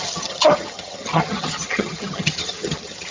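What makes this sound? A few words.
dog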